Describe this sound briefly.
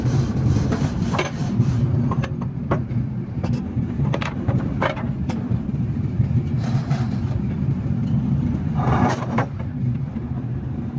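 A motor running steadily with a low hum, with scattered short knocks about a dozen times.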